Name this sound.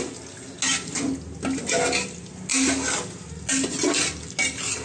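spoon in pot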